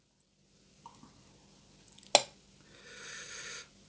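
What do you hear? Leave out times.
Table-side handling sounds: a few sharp clicks and taps.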